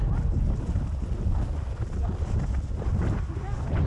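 Wind buffeting a helmet-mounted camera's microphone, a steady low rumble that rises and falls, while the rider walks the horse across an open field.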